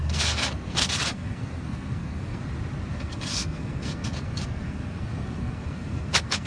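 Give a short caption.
Low steady rumble of a car heard from inside its cabin.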